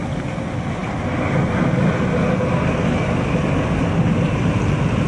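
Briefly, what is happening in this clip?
Mitsubishi Fuso 220 PS 6x4 dump truck driving past close by: steady diesel engine running with tyre and road noise.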